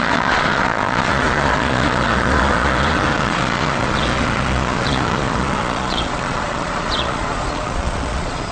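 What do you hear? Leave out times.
A car passes by.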